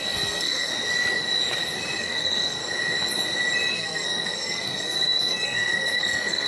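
Night insects chirring in a steady, unbroken high-pitched drone of two tones.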